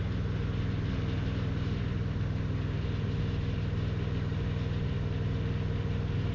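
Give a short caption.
2022 Harley-Davidson Road Glide Special's Milwaukee-Eight 114 V-twin running on the road through a Vance & Hines Power Duals header and Cobra Neighbor Hater slip-on mufflers.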